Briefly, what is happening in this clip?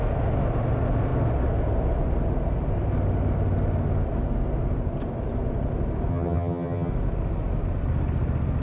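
Motorcycle engine running at a steady cruising speed with wind and road noise.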